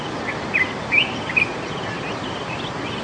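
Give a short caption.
A pod of hippos in the water giving deep grunts and longer honking calls, several of them loud.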